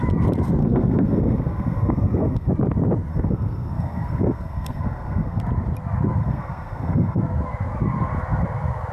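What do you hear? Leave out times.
A pack of Penn-Marydel foxhounds in full cry, many hounds baying together in an overlapping chorus.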